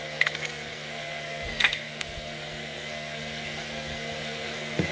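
A steady low hum with a few light clicks and taps, about half a second in and again near two seconds, from parts being handled on the bench.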